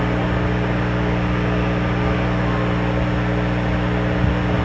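A steady low electrical hum with an even hiss behind it.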